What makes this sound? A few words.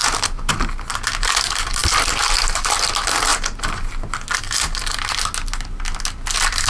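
card pack wrapper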